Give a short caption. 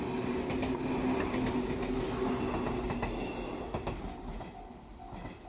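Japanese level-crossing warning bell dinging in a rapid steady pulse while an electric train runs over the crossing.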